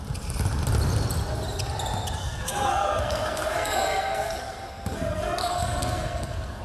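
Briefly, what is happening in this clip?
A basketball bouncing on a hardwood gym floor during play.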